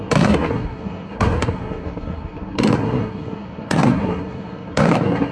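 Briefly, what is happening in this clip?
Daytime fireworks display.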